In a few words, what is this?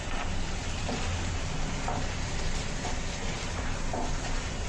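stirring pan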